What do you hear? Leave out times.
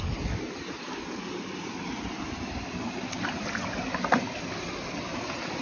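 Small rocky creek running over boulders.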